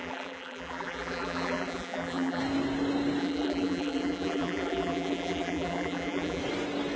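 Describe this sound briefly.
Heavy truck's diesel engine running under load as it pulls a long train of loaded trailers over a dirt road.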